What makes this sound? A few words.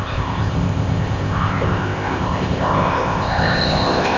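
traffic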